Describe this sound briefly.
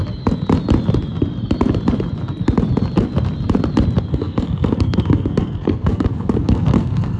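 Aerial firework shells bursting in rapid succession: a continuous run of booms and crackling with hardly a gap, several heavier bursts standing out.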